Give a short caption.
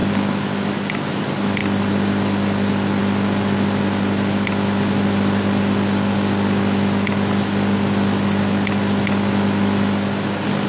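Computer mouse clicks, about twenty sharp single clicks and quick pairs spread out, over a steady electrical hum.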